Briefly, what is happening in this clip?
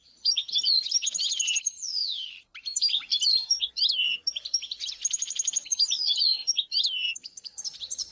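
European goldfinch singing: long phrases of fast, high trills and chirps, broken by short pauses.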